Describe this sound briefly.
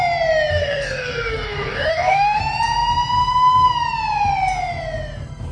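Police siren wailing.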